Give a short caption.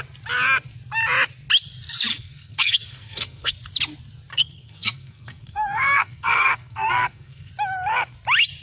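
Baby macaque crying.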